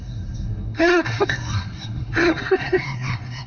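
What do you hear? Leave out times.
Dog whining in short, high yelps that rise and fall in pitch, coming in several quick bursts with pauses between them.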